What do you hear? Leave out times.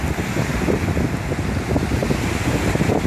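Wind buffeting the microphone in loud gusts.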